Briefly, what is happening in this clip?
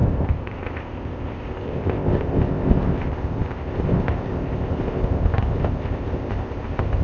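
Wind buffeting an action camera's microphone while riding a mountain bike.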